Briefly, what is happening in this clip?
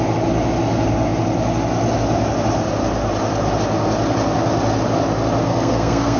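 Wheat thresher running steadily, driven off the PTO of a Massey Ferguson 385 tractor: a loud, continuous mix of the tractor's diesel engine under load and the thresher's whirring drum and blower.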